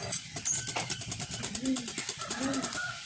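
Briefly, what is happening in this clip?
Wire whisk beating chocolate cake batter by hand in a ceramic bowl, the wires ticking quickly against the bowl.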